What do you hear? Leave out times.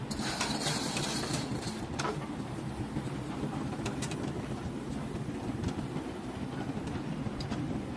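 Steady mechanical rumble of workshop machinery.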